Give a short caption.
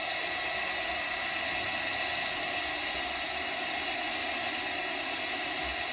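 Cordless drill running steadily, its bit grinding a starting notch into a wet glazed ceramic plant pot for a drainage hole.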